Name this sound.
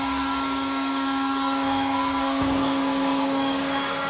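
leaf blower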